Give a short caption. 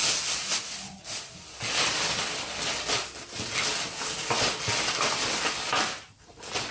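Rustling and crinkling of bags and packaging as purchases are rummaged through.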